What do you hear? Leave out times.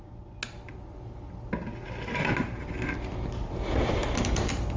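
Cordless drill boring through a lamp globe at reduced speed, opening up pilot holes.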